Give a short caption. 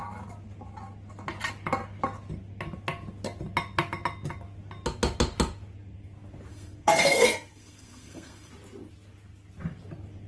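Glass and metal bowls and a spatula clinking, knocking and scraping against a steel stand-mixer bowl as beaten eggs and oil are poured and scraped in. Scattered short clicks and knocks.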